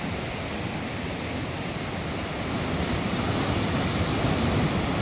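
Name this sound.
ocean waves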